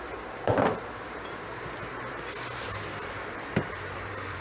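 A silicone spatula mixing ground meat and breadcrumbs in a stainless steel bowl, a soft scraping and stirring, with two sharp knocks, one about a second in and a smaller one near the end.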